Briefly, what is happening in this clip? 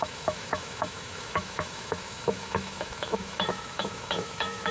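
Diced bell and jalapeño peppers sizzling in hot fat in a cast iron Dutch oven, with a steady hiss. A wooden spoon stirring them knocks against the pot in quick, irregular clicks, some with a brief ring.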